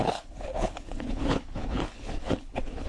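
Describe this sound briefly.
Close-up crunching and chewing of refrozen freezer frost ice: dense crisp crackles one after another, with the scrape of frost chunks being handled in a plastic freezer drawer.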